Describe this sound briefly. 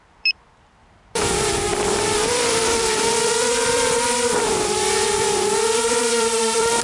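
Quadcopter's electric motors and propellers whining steadily, heard close from the onboard camera, the pitch wavering slightly with throttle.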